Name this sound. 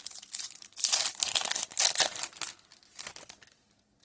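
foil wrapper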